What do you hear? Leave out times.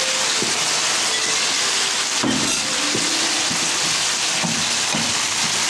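Food sizzling steadily in a hot frying pan as broccoli is tipped onto pasta and vegetables and a wooden spatula stirs them.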